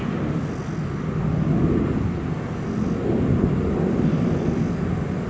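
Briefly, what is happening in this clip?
Steady low rumble of an Airbus A320's jet engines and airflow, swelling and easing slightly.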